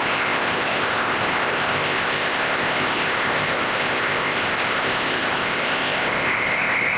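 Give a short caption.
MAN B&W marine auxiliary diesel generator engine running steadily: a dense, even engine-room din with no separate strokes standing out.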